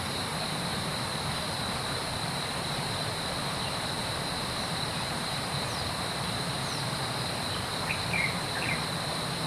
水上巷, 桃米里, Nantou County - Standing on the bridge
Early morning, Bird sounds, Insect sounds, Stream gathering place, Chicken sounds
Zoom H2n MS+XY
Puli Township, 水上巷, 8 June